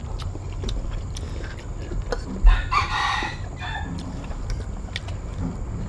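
Chickens calling nearby, with a rooster's louder call a little after two and a half seconds in. Light clinks of a metal fork against a plate come between the calls.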